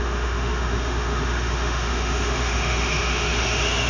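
2.2 kW air-cooled CNC spindle spinning up: a whine that rises in pitch for about two seconds, then holds steady, over a steady rushing hum of background machinery.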